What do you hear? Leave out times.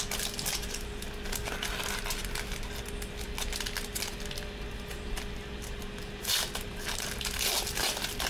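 Foil wrapper of a 2014 Prizm football card pack crinkling in the hands and being torn open.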